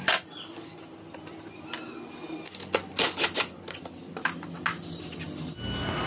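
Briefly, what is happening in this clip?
Sharp metallic clicks and clinks from tools and small bolts and washers being handled on a model bulldozer's steel track frame. There is one click early.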